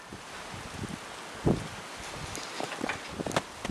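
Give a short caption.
Split firewood and wooden boards being sorted and pulled from a woodshed pile, the pieces knocking and clattering together irregularly, with wind buffeting the microphone.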